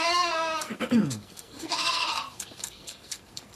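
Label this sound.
lamb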